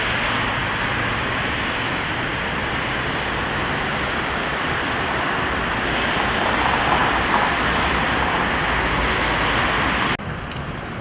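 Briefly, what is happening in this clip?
Steady road traffic noise from passing and idling cars.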